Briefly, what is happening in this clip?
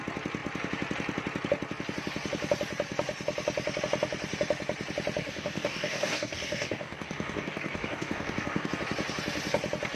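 Large table-mounted circular saw ripping planks of mindi wood, with the engine that drives it running steadily underneath in rapid even pulses.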